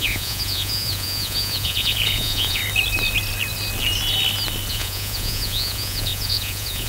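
Songbirds chirping and twittering: many short whistled chirps, some sliding up and some down, over a steady low hum.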